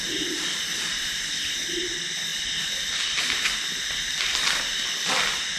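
Night insects chirring steadily, with a few faint footsteps on a debris-strewn concrete floor in the second half.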